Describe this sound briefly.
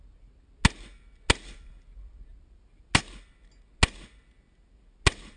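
Semi-automatic H&K MR223 .223 rifle firing seven sharp, unevenly spaced shots as the shooter engages targets through a wall port.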